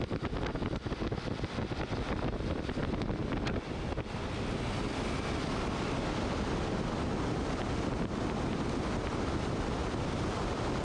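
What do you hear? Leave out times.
Steady wind rushing over the microphone of a camera on a moving scooter, with the scooter's engine running underneath.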